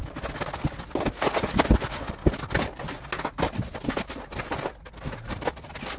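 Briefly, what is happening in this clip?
A large sheet of Cowtan and Tout Stingray metallic-finish wallpaper rustling and crackling as it is handled and pressed against the wall, with irregular taps and knocks.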